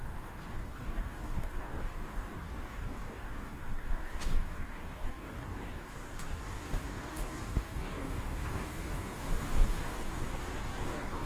ambiance traffic people on the street 001
street sounds: traffic/cars people walking by and talkinng
ambiance, ambience, ambient, atmo, atmos, atmosphere, atmospheric, background, background-sound, cars, city, field-recording, general-noise, noise, people, soundscape, steps, street, talking, traffic, voice, walking